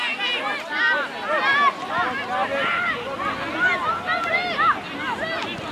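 Several high-pitched young voices shouting and calling over one another without clear words, as in the shouting of players and onlookers during a ruck in a schoolboy rugby match.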